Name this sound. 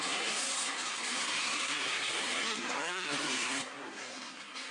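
motocross bike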